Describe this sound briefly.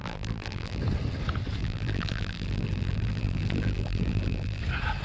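Wind buffeting the microphone of a camera on a mountain bike descending a dirt singletrack, a loud low rumble that swells and dips with speed, with tyre noise and brief clicks and rattles from the bike on the rough trail.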